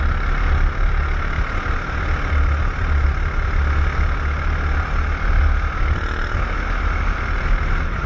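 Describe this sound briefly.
Racing kart's engine running at speed, heard from an onboard camera on the kart.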